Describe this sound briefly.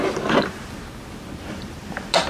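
Hard plastic toy tools clicking and clacking against a plastic Play-Doh playset as they are handled.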